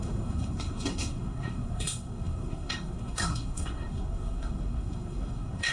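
Metal spoons and forks clinking and scraping against ceramic plates as two people eat, with about six sharp clinks, the loudest just after the start and near the end, over a steady low hum.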